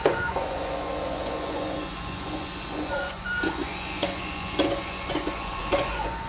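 Small electric tipping motor of an RC-converted Bruder Joskin dump trailer whirring as it raises and lowers the bed, stopping briefly partway and running again, with several sharp clicks.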